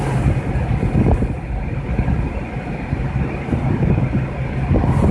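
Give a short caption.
Car driving along a paved road, heard from inside the cabin: steady engine hum and tyre rumble.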